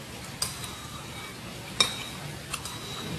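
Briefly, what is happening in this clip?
Cutlery clinking against a plate during a meal.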